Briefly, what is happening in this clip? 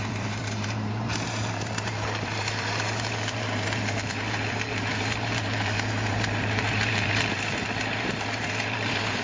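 An engine running steadily at idle, with a constant low hum.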